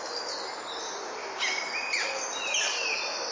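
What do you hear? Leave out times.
Birds calling.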